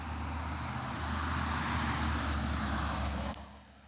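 A motor vehicle passing on the road, its tyre and engine noise swelling to a peak and then cut off suddenly with a click about three and a half seconds in.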